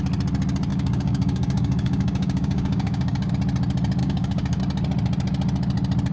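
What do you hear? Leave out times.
Wooden fishing boat's engine running steadily under way, a constant low drone that does not change in pitch or level.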